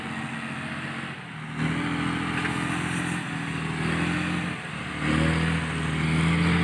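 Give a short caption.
Diesel engine of a dump truck revving up and down in repeated surges as the truck works in loose sand.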